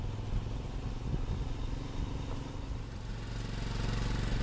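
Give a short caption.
A motor vehicle's engine running as it drives along.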